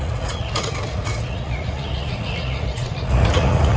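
Steel wool scrubbing a bare, rust-spotted cast iron skillet wet with vinegar and water: short scraping strokes that grow louder about three seconds in. Small birds chirp in the background.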